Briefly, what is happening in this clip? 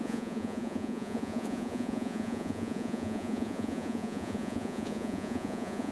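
Steady low drone of a car driving at highway speed, heard from inside the cabin: engine and road noise running evenly.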